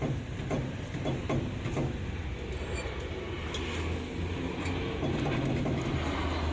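Heavy steel brake drum of a truck being worked onto its hub by hand, giving irregular metal knocks and clanks over a steady low hum, with a sharp metallic click near the end.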